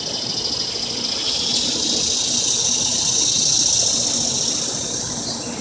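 Insects trilling, a high buzz that swells after a second or two and fades near the end.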